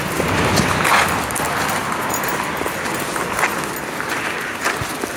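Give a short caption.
Footsteps of a person in flip-flops and a dog crunching along a gravel path, an irregular patter of small crunches and clicks.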